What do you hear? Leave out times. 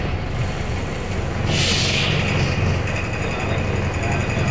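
Cabin sound of a London city bus under way: steady engine and road rumble.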